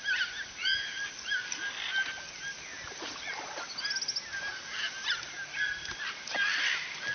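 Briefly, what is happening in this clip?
Birds calling over and over in short repeated notes, with a steady high-pitched drone underneath.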